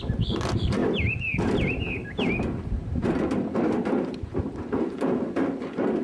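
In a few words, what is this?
footsteps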